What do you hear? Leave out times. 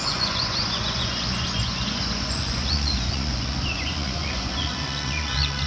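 School bus engines running with a steady low rumble as the buses pull out, with birds chirping now and then.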